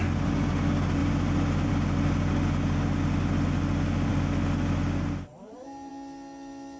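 Diesel engine of a truck-mounted concrete pump running loud and steady, cut off abruptly about two-thirds of the way through. It is replaced by the much quieter, steady whine of the pump's electric motor, which rises briefly in pitch as it comes up to speed.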